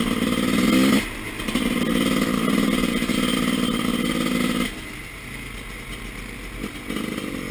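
Off-road motorcycle engine running under throttle. The throttle is shut briefly about a second in and opened again. About four and a half seconds in it falls to a lower, steady running, with a short blip of throttle near the end.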